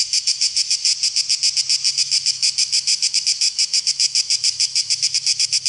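Cicada singing: a steady, high, rasping buzz that pulses rapidly, about eight times a second.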